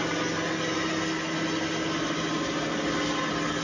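Singer sewing machine's electric motor running with a steady hum.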